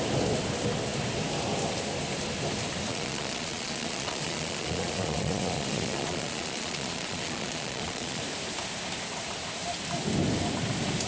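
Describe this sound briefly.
Steady rain falling, with several low rumbles of thunder swelling and fading over it.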